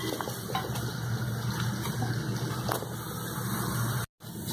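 Onion slices and green capsicum pieces sizzling in oil in an aluminium kadai: a steady hiss with a few faint ticks, cutting out briefly near the end.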